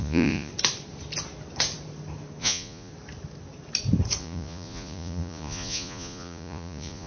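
Eating sounds: scattered sharp clicks and crunches, with a few soft thumps, as fish is picked apart by hand and rice eaten from plates.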